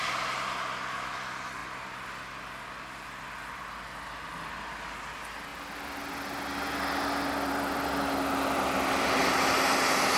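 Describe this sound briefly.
Road traffic passing close by: cars and heavy diesel trucks go past one after another.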